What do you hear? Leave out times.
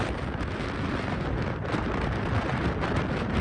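Wind rushing and buffeting over a phone's microphone held out of the window of a moving car: a loud, steady roar of air with road noise under it.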